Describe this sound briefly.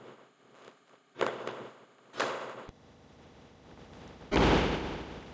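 Military drill steps on a stone floor: about five sharp foot stamps and heavier footfalls, spaced unevenly, each ringing out in a reverberant church, with a few lighter steps between them.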